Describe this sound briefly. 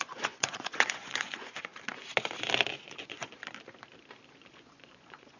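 Crisp chocolate-coated puff balls crunched and chewed close to the microphone.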